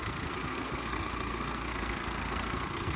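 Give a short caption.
Diesel engine of a Mahindra Arjun 555 DI tractor running steadily, with no revving.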